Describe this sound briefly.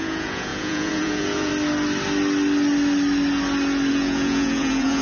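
Mercedes-Benz C32 AMG's supercharged 3.2-litre V6, ECU- and transmission-tuned, running loud on a chassis dynamometer during a full-throttle pull.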